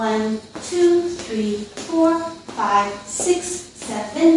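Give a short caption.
A woman's voice speaking in short phrases, calling out line-dance steps and counts.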